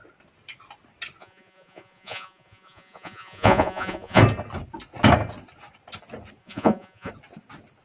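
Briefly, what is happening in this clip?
Crisp, not-yet-ripe guavas being bitten and chewed, a run of irregular crunches.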